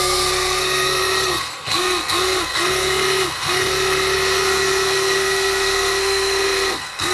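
Losi Mini-T 2.0's stock brushed electric motor and drivetrain whining as the throttle is blipped, in several bursts that each spin up and wind down. There are three short blips in quick succession about two seconds in, between longer steady runs.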